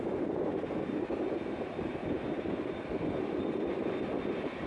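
Embraer E195-E2 jet airliner's Pratt & Whitney PW1900G geared turbofan engines at takeoff power: a steady rumbling jet noise, with a faint high whine coming in about two seconds in and holding.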